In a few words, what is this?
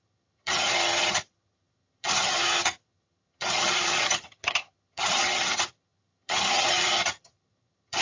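solenoid mechanism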